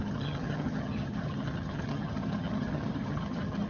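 Hard plastic wheels of a Little Tikes Cozy Coupe ride-on toy car rolling over the floor as it is pushed along by its roof handle: a steady low rumble.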